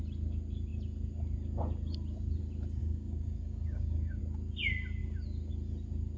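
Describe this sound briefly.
Wild birds calling.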